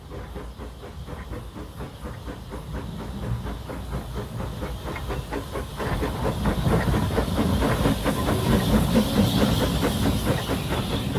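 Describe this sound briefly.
Small saddle-tank steam locomotive working hard under load.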